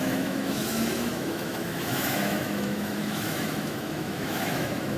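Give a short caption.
A car driving.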